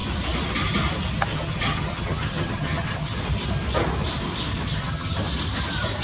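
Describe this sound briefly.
Outdoor ambience: a steady high-pitched insect drone.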